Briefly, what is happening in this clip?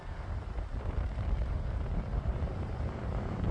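Heavy surf breaking on a sandy beach, mixed with strong wind buffeting the microphone.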